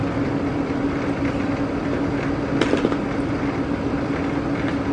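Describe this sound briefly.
A steady machine hum, like a running household appliance or fan, with a few light clicks of small plastic toy figures being handled in a plastic tray.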